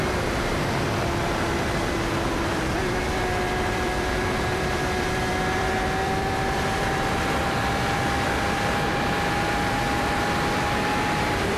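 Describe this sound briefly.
Sportbike riding at a steady speed: loud wind rush on the helmet-mounted microphone.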